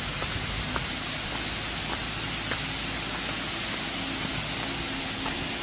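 Steady rushing of falling water from a nearby waterfall, with a few faint clicks of footsteps on dry leaf litter.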